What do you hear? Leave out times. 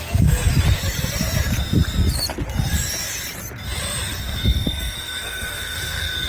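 Radio-controlled 1/10-scale rock crawler's electric motor and geared drivetrain whirring as it crawls slowly up a rock obstacle.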